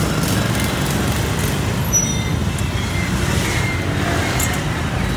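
Steady street traffic: motorbikes and cars running past on the road, a continuous engine and tyre rumble.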